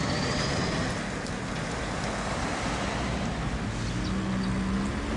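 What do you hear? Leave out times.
Street traffic.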